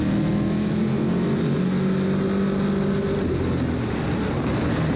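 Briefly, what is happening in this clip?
Dirt modified race car's V8 engine at racing speed, heard from inside the cockpit.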